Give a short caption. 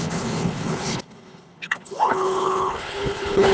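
A cloth rubbing wax onto a turned wooden lid, a faint hiss. After a short break.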